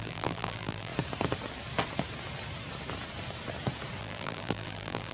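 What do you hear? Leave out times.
Heavy rain falling steadily on tree leaves, with many large drops landing close by as sharp, irregular taps.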